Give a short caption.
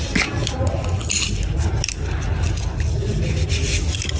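Spring-loaded thread snips cutting cotton yarn and being handled: a few short, sharp clicks.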